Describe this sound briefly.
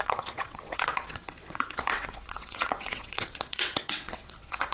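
A dog chewing and crunching dried kangaroo ribs, with many irregular sharp crunches of dried bone.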